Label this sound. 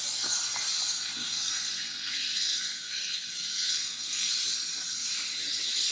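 insects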